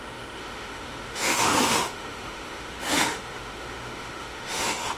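A person slurping cold hiyashi chuka noodles off chopsticks: three slurps, the first the longest at almost a second, then two short ones about a second and a half apart.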